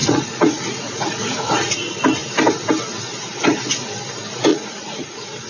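Wooden spatula knocking and scraping against the sides of a steel pot while stirring a frying onion-and-spice masala: about a dozen light, irregular clacks, a few louder ones in the middle.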